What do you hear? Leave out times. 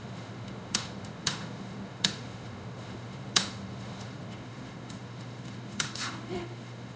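A wire potato masher mashing hot cooked grapes in a nonstick skillet to press out their juice.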